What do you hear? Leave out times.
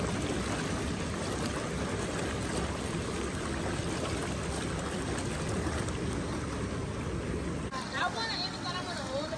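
Hot tub jets churning and bubbling the water in a steady, loud rush.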